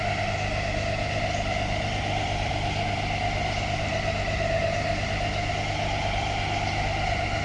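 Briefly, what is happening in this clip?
Steady hum and whir of reef aquarium equipment, with pumps and a powerhead moving water through the tank.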